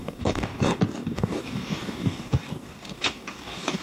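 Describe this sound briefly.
Bicycle ride on a rough rural road: irregular rattles and knocks from the bike and the hand-held phone over a steady riding noise.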